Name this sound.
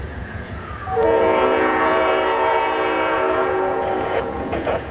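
train horn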